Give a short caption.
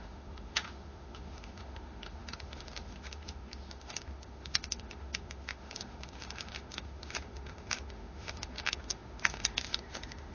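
Food packaging being handled, crinkled and torn.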